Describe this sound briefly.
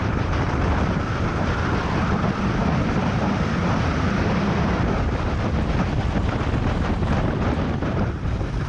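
Racing go-kart engine running hard at speed, heard onboard with wind on the microphone. The sound dips briefly a few times, around corners.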